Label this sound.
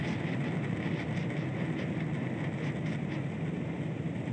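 jet engine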